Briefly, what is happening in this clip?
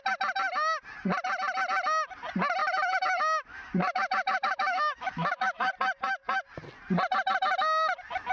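Goose calls blown hard and fast at close range: a loud, unbroken run of short honks and clucks, one after another, calling to a large flock of geese overhead.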